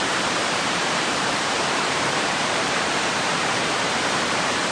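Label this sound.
rain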